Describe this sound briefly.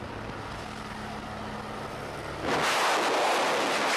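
Jump plane's engine droning steadily in the cabin.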